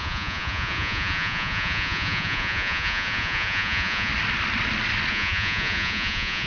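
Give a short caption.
HO scale model train rolling along the track.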